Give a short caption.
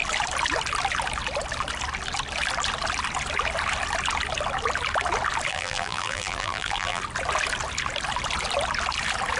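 A small stream of water trickling and splashing over rocks: a steady, continuous run of many tiny splashes.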